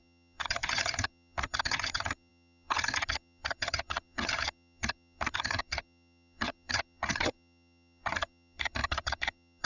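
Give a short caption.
Computer keyboard typing: rapid runs of key clicks in irregular bursts, broken by short gaps of dead silence.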